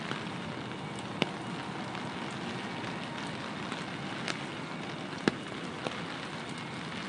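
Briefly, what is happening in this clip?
Steady rain hissing, with irregular sharp raindrop ticks scattered through it and a few louder drips.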